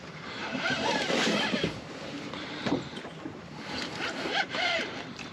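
Scraping and rustling as a long-handled landing net is worked over the side of a boat to land a catfish, with a single knock about two and a half seconds in.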